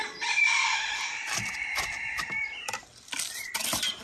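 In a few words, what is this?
rooster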